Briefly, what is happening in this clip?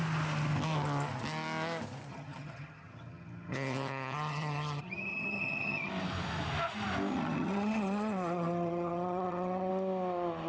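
Small four-cylinder rally cars (Peugeot 206, Peugeot 106, Citroën Saxo) driven flat out one after another on a tarmac stage: engines held at high revs, rising and dipping through gear changes and lifts, with a few short high squeals.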